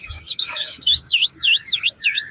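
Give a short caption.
A bird calling.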